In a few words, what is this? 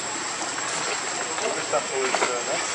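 voices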